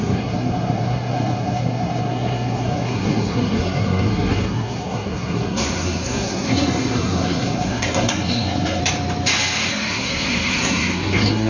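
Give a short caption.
Diesel engine and road noise of a MAZ-203 city bus heard from the passenger cabin.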